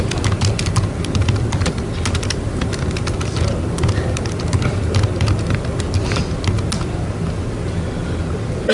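Laptop keyboard typing: irregular quick keystroke clicks picked up by a lecture-hall microphone over a low room hum. Near the end comes a brief loud burst of a man's voice.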